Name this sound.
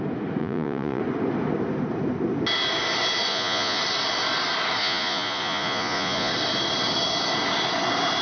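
jet engine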